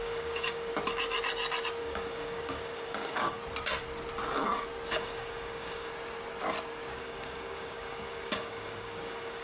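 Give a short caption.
Metal ladle stirring curry in a steel pot, scraping and knocking against the pot's side.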